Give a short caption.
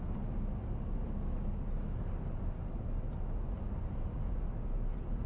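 Cab of a Mercedes-Benz Actros truck cruising at steady speed: a low, even engine drone mixed with road and tyre noise.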